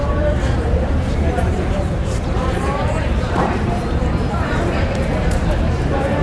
a, Dg., Bogotá, Colombia - Plazoleta interior Uniminuto
Interior de Uniminuto Sede principal - Una tarde de noviembre de 2019
Distrito Capital, Colombia, 12 November 2019